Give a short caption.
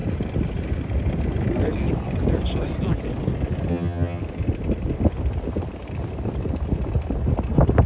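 Gusty wind buffeting the microphone: an uneven, low rumbling noise that swells and fades throughout.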